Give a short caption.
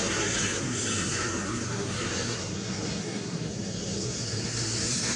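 A steady low engine drone under an even hiss.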